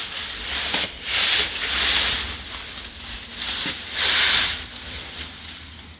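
Rustling hiss of wind and bamboo leaves on the phone's microphone, swelling and fading in several bursts over a low rumble, dying away near the end.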